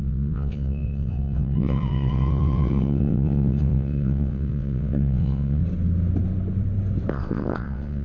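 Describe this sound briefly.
Low engine and road rumble heard from inside a Luidor-223237 minibus, built on the Mercedes-Benz Sprinter Classic, as it crawls along and pulls to a stop.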